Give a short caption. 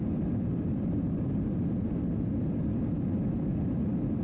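Steady low rumble of an Airbus A320's IAE V2500 jet engines and airframe, heard from inside the passenger cabin while the aircraft rolls on the ground.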